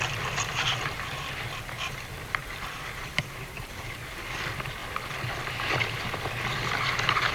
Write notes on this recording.
Spring was extremely late this year, but finally the leaves are out on this Himalayan Birch (Betula utilis) and are fluttering in the light breeze. The sound in the branches as picked-up by a piezo contact mic.